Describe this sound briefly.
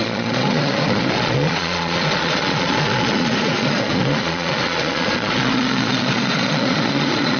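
1970 Evinrude Skeeter snowmobile's opposed two-cylinder two-stroke engine running with a crisp pop.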